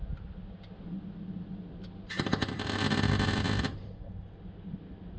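Welder striking an arc to tack-weld a car's exhaust pipe: one crackling burst about a second and a half long, starting about two and a half seconds in, which the welder thinks sounds almost a bit better.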